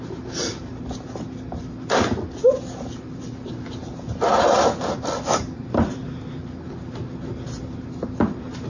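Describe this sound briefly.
Hands working and rolling a piece of clay on a stone board: soft rubbing and handling noise.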